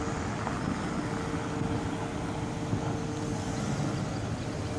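Steady outdoor street ambience: a low rumble of road traffic with a faint steady hum and a few faint knocks.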